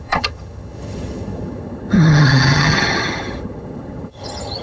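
A xiangqi piece set down on a wooden board with a sharp clack, about a third of a second in. About two seconds in, a person gives a long breathy sigh, the voice dropping in pitch.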